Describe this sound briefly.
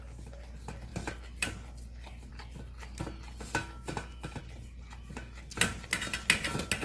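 Pit bull puppy eating raw food from a stainless steel bowl: wet licking and chewing.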